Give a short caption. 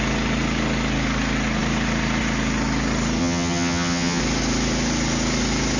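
Small gasoline engine of a Norwood LM30 portable bandsaw mill running steadily under load while the band blade cuts through a log.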